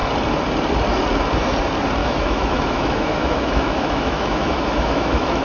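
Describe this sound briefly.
A steady low rumble fills the background, with a few soft, irregular taps of a chef's knife slicing through a white vegetable onto a plastic cutting board.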